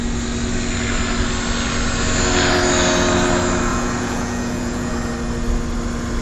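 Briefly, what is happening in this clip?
HK450 electric RC helicopter in flight, its rotor and motor giving a steady drone.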